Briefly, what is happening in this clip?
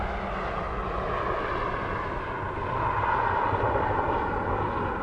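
Mazda 6 wagon driving at a steady pace.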